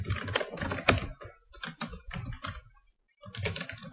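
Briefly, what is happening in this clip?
Typing on a computer keyboard: rapid keystrokes in two runs.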